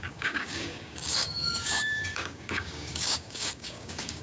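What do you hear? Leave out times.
Sharp clicks and taps of small metal motor parts being handled and set down on a table. Birds chirp in the background.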